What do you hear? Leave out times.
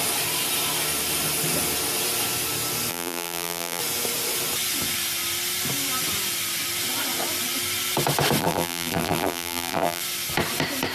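A steady hiss with a faint steady hum under it.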